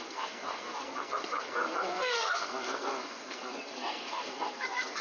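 Canada geese honking: a quick run of short honks, then a longer, louder call that bends in pitch about two and a half seconds in, and more short honks near the end.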